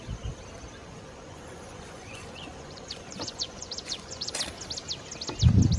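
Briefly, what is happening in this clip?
Hands digging into dry soil and stubble.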